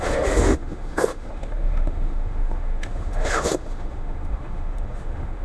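Close-miked eating: a person biting and sucking meat off a bone, with three short, loud wet mouth noises.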